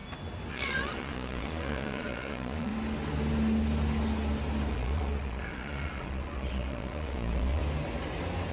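A cat meowing a few times in short calls, the clearest about a second in, over a low rumble that swells and fades in the middle.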